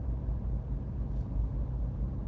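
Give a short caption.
Steady low rumble heard inside a car's cabin while it sits stopped in traffic.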